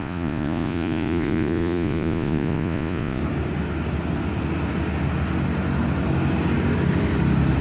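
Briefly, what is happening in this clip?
Road traffic on a hill road.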